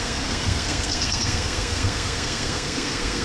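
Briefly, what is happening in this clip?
Honeybees buzzing faintly over a steady outdoor hiss.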